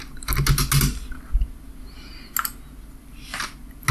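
Computer keyboard keystrokes and mouse clicks: a few scattered clicks through the middle, then a quicker run of clicks near the end.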